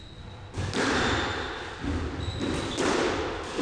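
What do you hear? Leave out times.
Squash rally.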